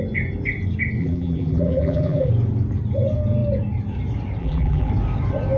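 Birds calling: a low, even call about half a second long repeats four times, one to two and a half seconds apart, and four quick higher chirps come in the first second.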